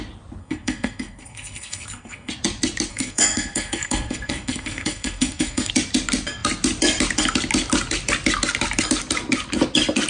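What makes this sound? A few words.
food preparation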